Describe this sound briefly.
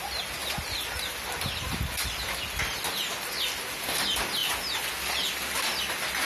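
Birds chirping throughout in many short, quick, falling notes, over a steady low rumble.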